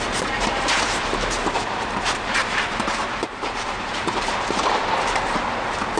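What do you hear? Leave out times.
Tennis rackets striking balls in a rally, with the balls bouncing on the court.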